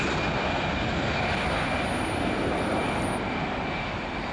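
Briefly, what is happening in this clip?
Airbus A320's twin jet engines at takeoff power during the takeoff roll.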